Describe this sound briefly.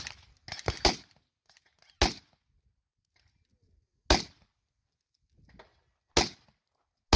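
Pistol-caliber carbine firing a string of single shots at a match stage.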